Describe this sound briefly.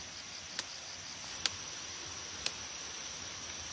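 Papaya flower stalks snapping as they are broken off the tree by hand.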